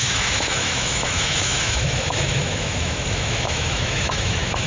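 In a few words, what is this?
frying food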